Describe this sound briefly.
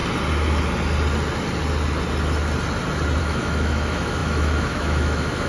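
Diesel engines of a standing passenger train idling: a steady, loud, low pulsing hum.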